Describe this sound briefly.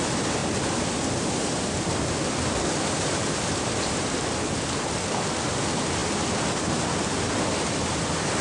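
Ocean surf breaking on a shallow reef.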